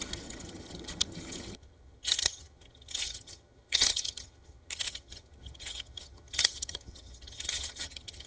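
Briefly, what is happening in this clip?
Crunchy slime being pressed, cut and squeezed: dense, rapid crackling and popping of foam beads and a dried slime crust.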